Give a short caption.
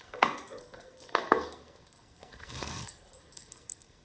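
Doberman gnawing a raw beef tail bone.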